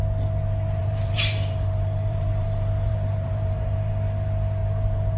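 Steady low hum with a faint constant tone above it, and a brief soft scrape about a second in.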